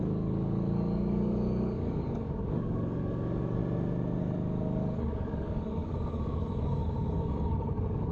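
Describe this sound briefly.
Harley-Davidson V-twin motorcycle engine running under way, heard from the bike itself. Its pitch rises and falls back several times with the throttle.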